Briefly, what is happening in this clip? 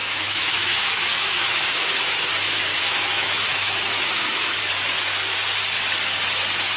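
N-gauge model electric trains running on layout track: a steady hiss of wheels rolling over the rails with a low motor hum underneath.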